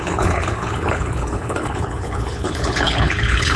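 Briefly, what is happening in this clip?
Water poured from a plastic cup into a cut-down plastic water bottle.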